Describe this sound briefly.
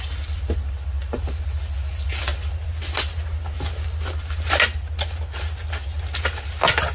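Footsteps and rustling through leaf litter and undergrowth.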